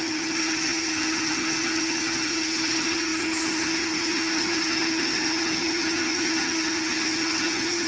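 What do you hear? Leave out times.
Vitamix Vita-Prep 3 commercial blender running loud, blending fruit, carrot and ice cubes into juice.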